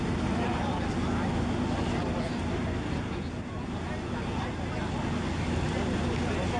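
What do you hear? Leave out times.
A fire engine's motor and pump running steadily under load as it supplies a deck-gun stream, a continuous low hum, with people talking in the background.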